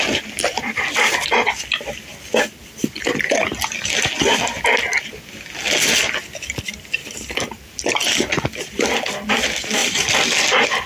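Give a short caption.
A dog panting in short, irregular breaths, with a few small clicks mixed in.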